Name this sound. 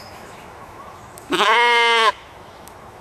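sheep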